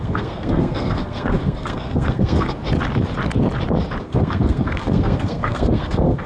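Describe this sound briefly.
Footsteps walking on a gritty dirt track.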